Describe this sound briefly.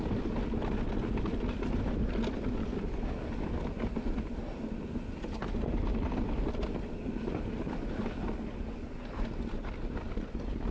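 Mountain bike descending a rough, rocky trail: tyres rolling and crunching over stones, with the bike rattling and clattering in many sharp knocks over the bumps.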